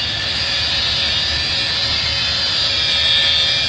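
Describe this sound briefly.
Corded DeWalt rotary polisher running steadily with an 8-inch Turbobuff foam compound pad, buffing compound.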